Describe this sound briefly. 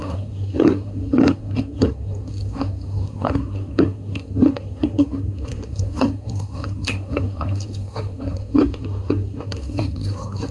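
Close-up chewing of brittle baked clay pot pieces: many sharp, irregular crunches in the mouth, over a steady low hum.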